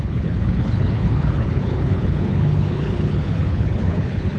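Petrol station fuel dispenser running as it fills a motorcycle's tank: a steady low hum, with road traffic noise around it.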